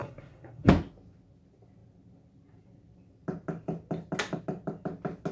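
A single knock about a second in, then, after a pause, a quick run of light taps, about five or six a second, near the end: a wooden spoon knocking against the side of a stainless steel pot while stirring hot blueberries.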